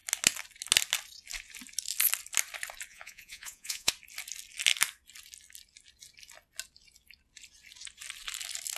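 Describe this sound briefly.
Spicy marinated raw crab being bitten and chewed, its shell crunching and cracking. The crackling comes in three clusters, with quieter chewing and clicks between them.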